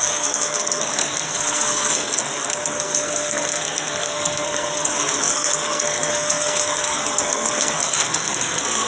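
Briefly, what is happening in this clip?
Blue upright bagless vacuum cleaner running steadily on carpet, its motor note wavering up and down as it is pushed back and forth over small scattered debris.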